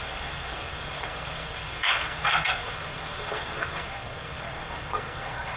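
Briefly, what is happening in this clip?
Spatula stirring shredded chicken in a stainless steel pan over a faint steady sizzle.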